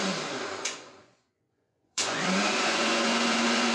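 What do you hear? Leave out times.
Electric kitchen mixer-grinder blending a powdered shake with water: a steady motor hum with a high whine.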